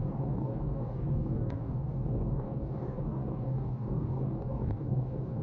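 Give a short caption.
Steady wind rumble on the microphone and tyre noise on rough asphalt from a bicycle riding along, with a steady low hum under it.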